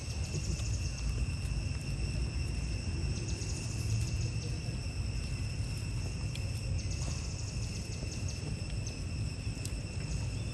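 Steady high-pitched insect drone, with a higher buzzing swell that returns every three to four seconds, over a constant low rumble.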